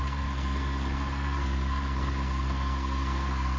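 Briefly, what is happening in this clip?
Self-propelled high-clearance crop sprayer's engine running at a steady speed while spraying, with a steady high whine alongside.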